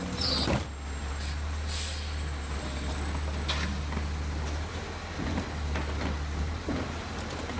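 Automated side-loader garbage truck idling with a steady low engine hum while its hydraulic arm grips a yard-waste cart and lifts it up over the hopper. A sharp loud clunk comes about half a second in, and lighter knocks follow later.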